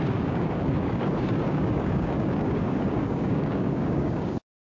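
Wind buffeting the microphone over steady surf, cutting off abruptly near the end.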